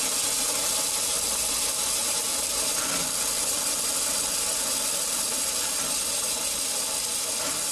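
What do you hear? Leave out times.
LEGO Technic manual gearbox with two forward speeds and reverse, run by a LEGO Power Functions electric motor: a steady whir of the motor and plastic gears meshing, with a few faint clicks as the shift lever moves the gears.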